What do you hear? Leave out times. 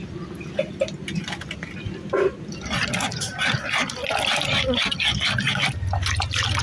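Hands washing and rubbing cut raw fish pieces in water in a steel bowl.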